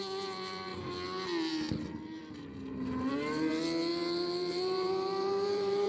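Restricted micro sprint car's engine running at high revs: the pitch dips between about one and a half and three seconds in as the throttle is eased, then climbs steadily back up.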